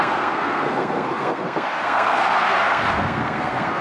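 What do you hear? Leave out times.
Motorway traffic passing.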